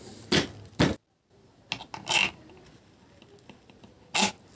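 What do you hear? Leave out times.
Electric drill boring into a softwood board, running in a few steady bursts.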